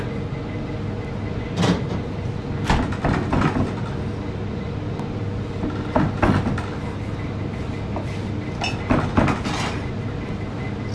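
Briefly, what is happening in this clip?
A long knife chopping down through a meat-filled flatbread sandwich onto a wooden cutting board.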